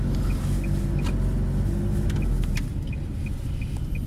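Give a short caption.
Car driving slowly, heard from inside the cabin: a steady low engine and road rumble.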